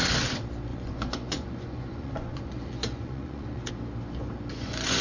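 A cordless drill's clutch (torque) collar being turned by hand, its detents ratcheting in a quick run of clicks at the start and again near the end, with a few single clicks in between. A steady low hum sits underneath.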